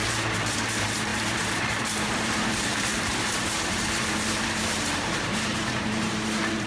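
Metal shopping cart rolling and rattling over the floor and out through the store doors, with a steady low hum underneath.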